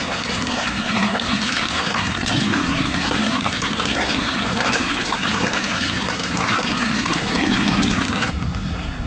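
Shallow stream trickling and babbling over rocks, a steady wash of water sound; it drops away suddenly near the end.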